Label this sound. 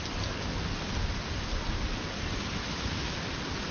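footsteps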